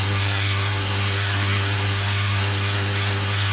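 Volkswagen T5 Transporter's 1.9 TDI four-cylinder diesel engine held steady at about 3000 rpm with no load, running loud and even without any change in speed.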